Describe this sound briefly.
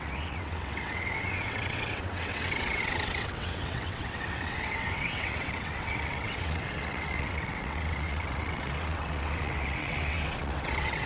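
Electric brushed motor and gears of a Helion Dominus 1/10 short-course RC truck whining as it is driven around, the pitch rising and falling with the throttle and louder in a few short surges. A steady low rumble runs underneath.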